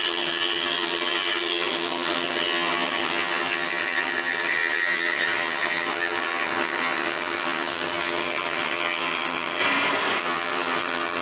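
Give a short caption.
Belt-driven WM210V bench lathe running with its spindle turning while a single-point tool cuts a spinning metal workpiece, a steady mechanical whirr with the scrape of the cut.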